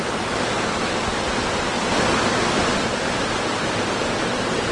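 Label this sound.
waterfall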